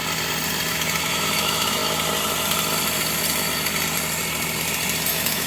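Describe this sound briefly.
Chainsaw running up in the tree as the climber cuts the hickory trunk.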